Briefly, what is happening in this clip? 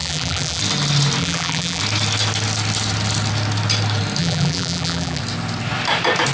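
Sooji (semolina) papad frying in hot oil.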